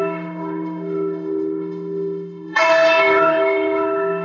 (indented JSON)
{
  "title": "erkrath, kreuzstrasse, st. johannes, mittagsglocken",
  "latitude": "51.22",
  "longitude": "6.91",
  "altitude": "66",
  "timezone": "GMT+1"
}